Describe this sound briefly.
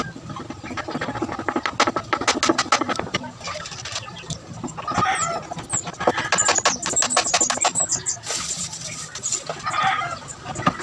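Two runs of quick, sharp metallic clicks from screws and a hand screwdriver as a subwoofer's frame is screwed down onto a plywood box.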